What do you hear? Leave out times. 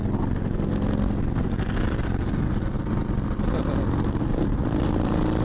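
Harley-Davidson touring motorcycle's V-twin engine accelerating up through the gears.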